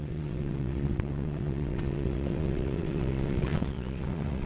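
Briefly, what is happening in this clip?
Quad (ATV) engine running steadily while the quad drives along at an even pace.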